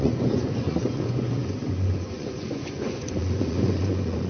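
Small motorcycle engine running steadily while riding, with wind rushing over the microphone.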